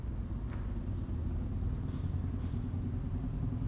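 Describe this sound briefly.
City street traffic: a vehicle engine running steadily close by, a continuous low hum, with a few light clicks over it.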